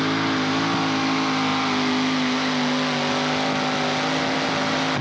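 Modified four-wheel-drive pulling truck's supercharged engine running wide open under load at a steady high pitch; about five seconds in the pitch falls sharply as the throttle comes off at the end of the pull.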